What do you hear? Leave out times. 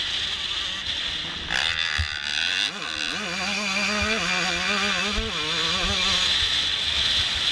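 Yamaha YZ125's two-stroke single-cylinder engine running close-up, its pitch rising and falling as the rider works the throttle along the track, with a few short knocks scattered through.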